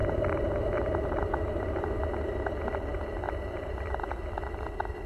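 A steady deep rumble under a layer of noise, with two faint steady high tones and irregular light crackles scattered through it.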